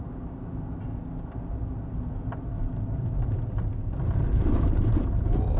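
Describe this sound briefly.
Car driving, heard from inside the cabin.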